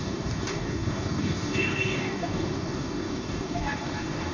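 Steady street-traffic rumble, with a brief high-pitched call about two seconds in and a short steady tone near the end.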